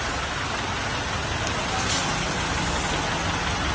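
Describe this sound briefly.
Steady rain falling on wet pavement, with the low running of a Toyota Land Cruiser hardtop's engine as the vehicle moves slowly.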